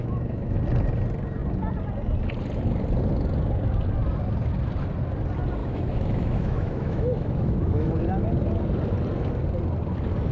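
Steady rumbling noise of wind on the microphone by the sea, with people's voices faint and indistinct beneath it.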